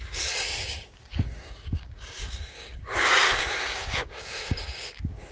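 A person breathing close to the microphone while walking, a string of soft puffs with the longest and loudest a little past three seconds in. Short low thuds of footsteps on gravel come in between.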